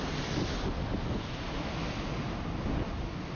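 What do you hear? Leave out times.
Storm-driven sea surf crashing and washing over rocks, with strong wind buffeting the microphone in a continuous low rumble.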